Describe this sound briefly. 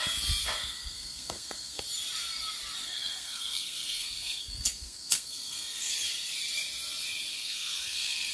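Hand work on a small object.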